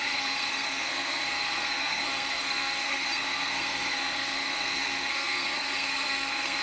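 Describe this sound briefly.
Electric heat gun with a reflector nozzle switched on.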